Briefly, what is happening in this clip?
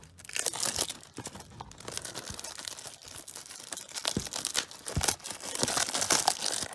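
Clear plastic wrap being torn and peeled off a cardboard trading-card box, crinkling in long rustling stretches, with a few sharp taps from the box being handled.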